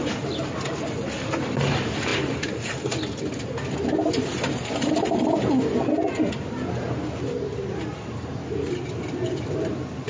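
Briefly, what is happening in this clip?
Domestic pigeons cooing over and over in a loft, with a few sharp knocks or wing flaps.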